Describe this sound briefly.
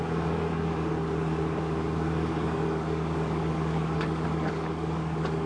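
A John Deere mini excavator's diesel engine runs steadily at a constant pitch while it digs a trench. A few faint, brief clicks are heard over it.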